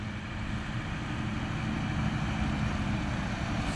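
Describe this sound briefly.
Fendt tractor diesel engines running as the tractors drive.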